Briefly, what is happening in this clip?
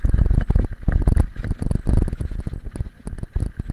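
Mountain bike rolling over a loose gravel road, picked up by a handlebar-mounted camera: continuous low rumble with dense, irregular knocks and rattles as the tyres and bike jolt over the stones.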